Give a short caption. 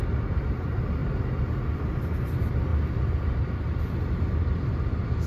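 Steady low road and engine rumble heard from inside a moving car.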